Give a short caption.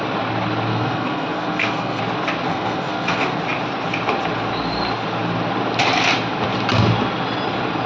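Hard plastic clatter as a washing-machine control panel housing is handled and turned over: a few light clicks.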